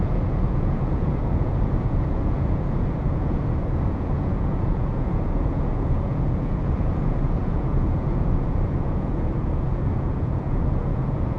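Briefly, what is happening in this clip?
Steady in-cabin noise of a Volkswagen Passat B8 with a 150 hp 2.0 TDI four-cylinder diesel cruising at highway speed: a low, even engine drone under steady tyre and wind noise.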